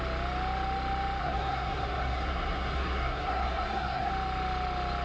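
Heavy machinery running steadily, with a whine that slowly drops in pitch and jumps back up about every three seconds.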